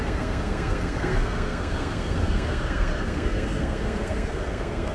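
Shopping-mall interior ambience: a steady low rumble with faint, indistinct voices in a large hall.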